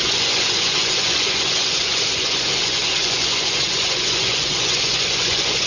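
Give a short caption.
Heavy rain hitting a moving car and tyres on a soaked road, a steady dense hiss heard from inside the cabin, with a low engine and road rumble underneath.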